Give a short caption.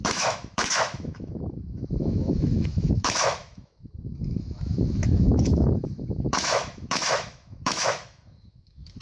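9mm Glock 34 pistol fired rapidly, about twenty shots in quick pairs and short strings with brief pauses between. A low rushing noise fills the gaps between strings.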